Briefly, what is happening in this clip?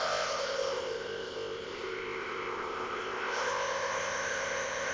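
Brushless motors and propellers of an XHover MXP230 racing quadcopter, heard close up from its onboard camera, whining steadily with the pitch wavering up and down with throttle.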